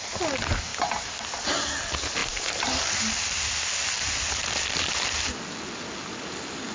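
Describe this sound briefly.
Food sizzling as it fries.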